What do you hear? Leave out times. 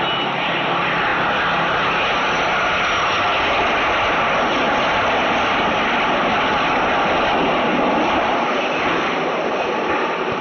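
Boeing 737-800 jet landing: a steady loud rush of its CFM56-7B turbofan engines with a faint high whine.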